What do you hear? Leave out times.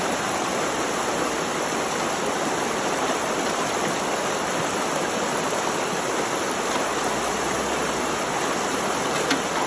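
Creek water rushing steadily over rocks, with a few light knocks now and then.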